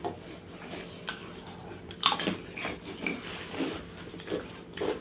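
Close-up eating sounds of people eating rice and dal with their hands: soft chewing with scattered small clicks and crunches, one sharper crunch about two seconds in.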